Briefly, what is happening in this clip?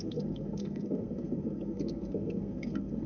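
Aquarium tank's steady low hum with a constant tone, sprinkled throughout with many small clicks and crackles.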